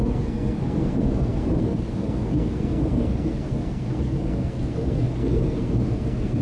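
Rolling thunder from a heavy rainstorm: a long, low continuous rumble that swells louder again near the end.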